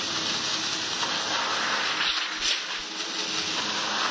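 Schuler rotary slitting machine running as steel sheet is fed through its circular knives and cut into strips: a steady hissing rush of metal, brightening for a moment a little over two seconds in.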